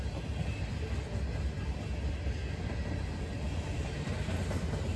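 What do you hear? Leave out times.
Mixed freight train's cars rolling past close by: a steady rumble of steel wheels on the rails.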